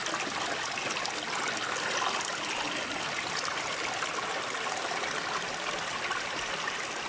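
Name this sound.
stream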